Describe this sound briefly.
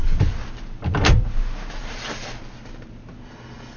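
Rustling of fabric and bedding, a sleeping bag and padded jacket, as someone settles in to sleep.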